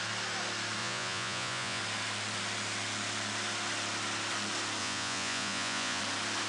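Competition pulling tractor's engine running steadily, a constant drone over an even, loud hiss with no rise in revs.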